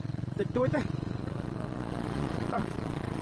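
A motorcycle engine running steadily at idle with a rapid even pulse, growing slightly louder toward the end, under brief talk.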